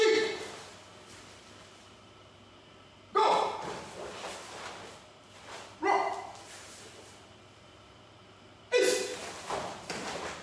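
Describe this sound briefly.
Karate practitioners' sharp, voiced breath exhalations, one with each technique of a kata.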